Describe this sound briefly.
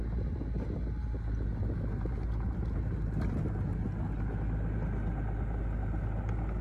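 Heavy diesel earthmoving machinery running steadily.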